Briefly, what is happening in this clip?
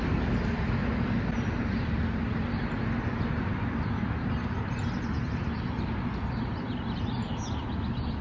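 Outdoor ambience.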